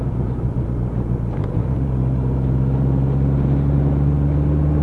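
Motorcycle engine running at low road speed under wind and road noise; about two seconds in its steady hum becomes clearer and a little louder.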